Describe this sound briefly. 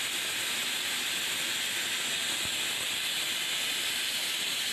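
Steady loud hiss of air escaping from a railway coach's air-brake pipes.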